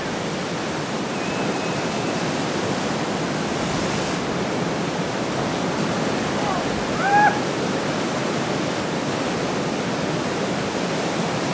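Steady wash of ocean surf, with a brief high rising call about seven and a half seconds in.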